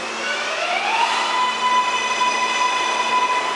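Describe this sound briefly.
R143 subway train's electric propulsion whining as it pulls out from a stop.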